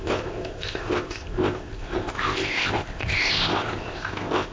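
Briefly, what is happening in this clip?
Crunching and chewing of mouthfuls of shaved ice, close to the microphone: a dense, continuous crackle of small icy crunches, bite after bite.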